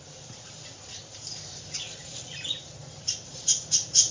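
A bird chirping: a few faint calls, then from about three seconds in a quick run of sharp, high chirps, about three a second, over a low steady hum.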